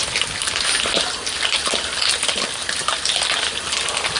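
Cats chewing raw crucian carp: faint, irregular crunching clicks.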